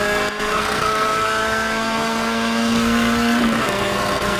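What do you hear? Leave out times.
Classic Mini race car's four-cylinder engine, heard from inside the cockpit, pulling hard through the gears.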